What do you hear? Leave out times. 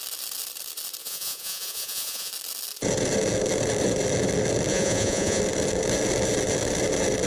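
Crackling, hissing arc of a Titanium 125 flux-core wire-feed welder laying a bead.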